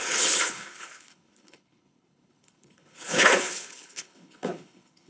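A hand drum played with bare feet: two scraping, rushing swells about three seconds apart as the feet brush across the drum, then a single sharp tap near the end.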